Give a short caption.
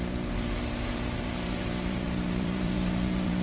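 Steady low hum over constant hiss.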